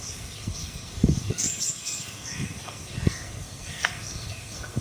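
Hands kneading flour dough in a steel bowl, giving soft, irregular thumps and knocks about a second apart, with birds chirping and calling in the background.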